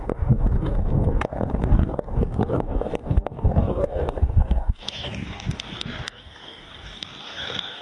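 Underwater sound picked up by a handheld camera as a snorkeler swims: a muffled, low rumbling water noise with many clicks and knocks. About four and a half seconds in, the camera breaks the surface and the sound suddenly turns thin and open, with a steady high hiss.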